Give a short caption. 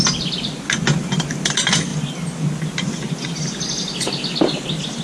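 Sharp metal clicks and taps from a hand tool working the bolts on an Alaskan chainsaw mill's height-adjustment posts as the cut depth is set.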